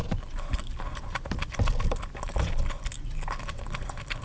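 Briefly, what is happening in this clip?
Close-miked chewing of spicy stir-fried pork intestines (gopchang).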